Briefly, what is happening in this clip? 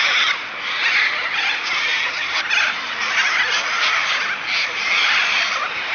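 A flock of long-billed corellas screeching and squawking together in a loud, dense chorus.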